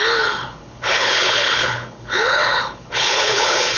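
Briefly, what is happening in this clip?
A woman blowing hard through pursed lips, miming blowing up a big bubble-gum bubble: four strong puffs of breath one after another, each starting with a short voiced sound.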